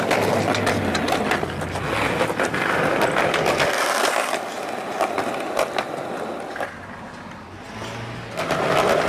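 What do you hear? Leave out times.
Skateboard wheels rolling on a concrete sidewalk, broken by many sharp clacks of the board popping and landing tricks.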